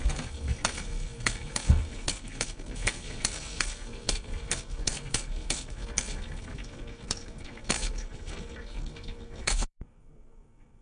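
Spatula scraping and clacking against a wok a few times a second as chicken and broccoli stir-fry in sauce, over a steady sizzle. It stops abruptly about nine and a half seconds in, leaving only a faint hiss.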